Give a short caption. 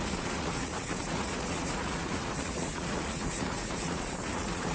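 Train running at speed, heard from on board: a steady rush of wheel-and-rail noise mixed with wind.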